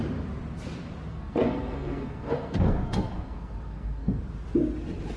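A few scattered knocks and thuds inside a car's cabin, the loudest about one and a half seconds in and around three seconds in, as someone moves about among the seats and dashboard.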